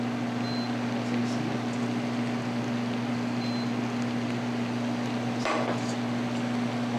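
Steady hum of a kitchen range hood's exhaust fan, with a single sharp metallic clank about five and a half seconds in as a stainless steel pot knocks against a mesh strainer and steel bowl while a fish stock is strained.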